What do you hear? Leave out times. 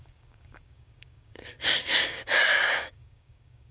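A young woman crying: four breathy sobbing breaths and sniffs.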